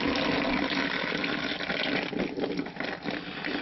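Soaked cardboard being peeled up off waterlogged worm-bin bedding: a faint wet crackling with dripping and trickling water, louder at first and dying away over the last couple of seconds.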